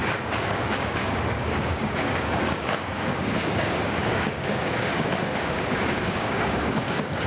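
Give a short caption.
A Class 70 diesel locomotive passing close by.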